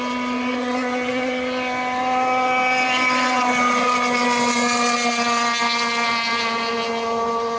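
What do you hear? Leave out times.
Stock Zenoah 260 two-stroke petrol engine of a Zippkits Bullitt RC thunderboat running flat out on the water, a steady high buzz.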